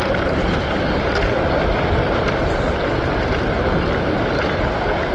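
Steady rumble of a vehicle in motion, with a few faint ticks.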